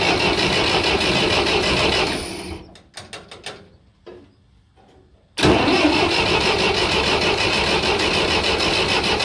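Massey Ferguson 135's four-cylinder gasoline engine turned over by the starter in two long tries of about three and four seconds, separated by a short pause. It cranks without catching: the ignition gives no spark, which he traces to the distributor points having no gap.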